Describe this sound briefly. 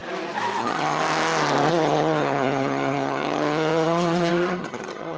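Rally cars driven hard through corners one after another, engines revving up and down with tyres squealing and a few sharp cracks.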